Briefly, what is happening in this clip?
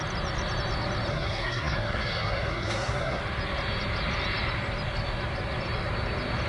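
Boeing 767-300 jet engines at taxi power: a steady rumble with a thin, high, even whine over it.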